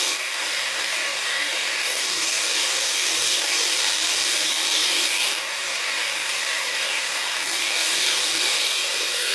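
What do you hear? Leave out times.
Einhell bench grinder running with the steel edge of a pickaxe blade pressed against its wheel, grinding it sharp.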